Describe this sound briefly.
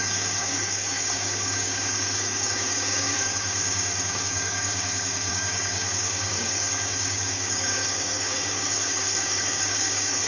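Small electric power tool running steadily during 800-grit sanding of a steel tool part, a high hiss over a low, even hum.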